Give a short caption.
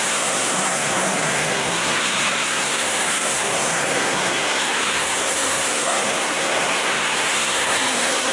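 Outboard engine of an RNLI D-class inshore lifeboat running at speed, a faint wavering whine over a steady, loud rushing noise of spray and moving air.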